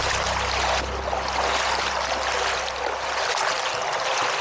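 Kayak paddle blades dipping and pulling through calm river water, with a stroke splashing about every second and a half and the loudest near the middle, over a steady trickle of water.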